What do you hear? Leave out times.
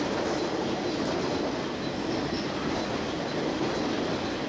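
Inside a KiHa 47 diesel railcar.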